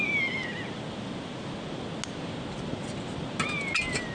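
A lighter being struck to light a wood gas stove: one sharp click about two seconds in and a quick run of louder clicks near the end. Two high, falling animal calls, each about a second long, one at the start and one near the end.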